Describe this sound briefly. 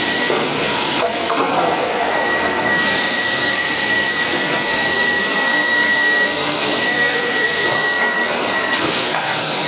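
Grinding-ball production line machinery running.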